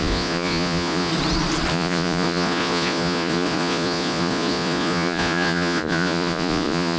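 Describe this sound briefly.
Steady buzzing of a giant honeybee colony (ong khoái, Apis dorsata) massed on a tree branch, stirred up while its comb is cut away. A few sharp clicks or knocks.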